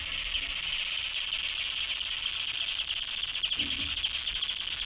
Poznan, Mateckiego Street, bathroom - attached plunger
a drain plunger sucked to the shower tray, removing it very slowly